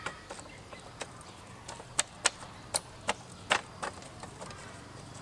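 Split bamboo slats clacking and knocking against one another as they are pressed into a bamboo wall panel: a string of irregular sharp clacks, loudest and most frequent in the middle.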